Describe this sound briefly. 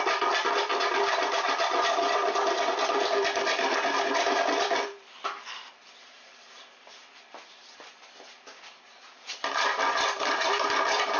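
Hand plane shaving across a laminated softwood benchtop.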